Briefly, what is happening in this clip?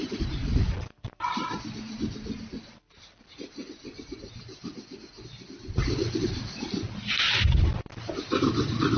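Pencil scratching and rubbing on drawing paper as a leaf drawing is shaded, in irregular strokes with low knocks from the paper and camera being moved.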